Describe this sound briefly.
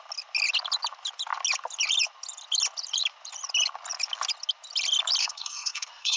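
Fast-forwarded audio: talking voices sped up into high, squeaky chipmunk-like chatter, a quick string of short chirping syllables with no low end.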